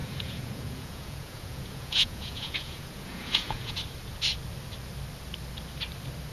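Scattered faint clicks and ticks in short runs over a low steady hum, from an African bullfrog working a large mouse down its throat.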